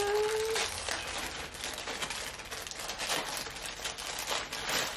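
Clear plastic wrapping crinkling and rustling in the hands, with many sharp little clicks as small plastic figure parts are taken out of it. A short hummed note rises and holds in the first second.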